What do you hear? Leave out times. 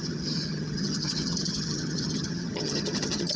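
A brush dabbing and spreading vulcanizing rubber cement on the buffed inner liner of a tire: a faint scratchy patter.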